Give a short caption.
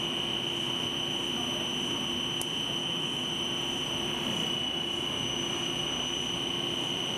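Snack pellet extruder and its die-face cutter running steadily: a continuous machine drone with a constant high-pitched whine over it.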